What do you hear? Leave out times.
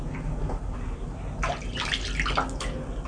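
Light handling noise as hands work a piece of cotton fabric and a cloth tape measure.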